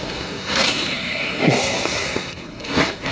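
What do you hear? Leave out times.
A baitcasting reel whirring briefly as a cast goes out and line is wound back in.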